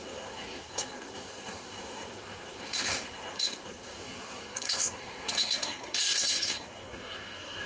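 Small metal toy kitchen utensils clinking as they are picked up and set down, several light separate clinks with a brief high ring, coming closest together a little past the middle.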